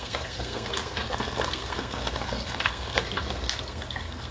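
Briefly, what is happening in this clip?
Hot oil sizzling and crackling steadily in an electric deep fryer as pieces of chicharon bulaklak (pork mesentery) deep-fry in the wire basket, with a steady low hum underneath.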